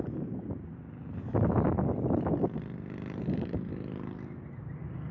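Motor vehicle engine noise: gusts of rumbling about one and a half seconds in, then a steady engine hum in the middle.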